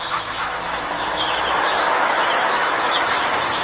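Small birds chirping faintly in the background over a steady outdoor hiss that swells a little in the middle.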